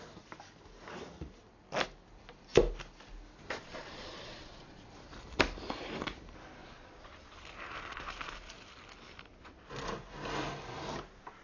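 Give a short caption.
Hands-on bookbinding work: paper sliding, rustling and scraping as pages and signatures are handled and trimmed, broken by a few sharp clicks and knocks.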